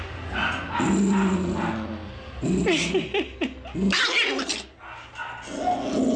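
Two dogs growling at each other in a scuffle, with a loud burst of snarling and barking about three seconds in, then low growling again.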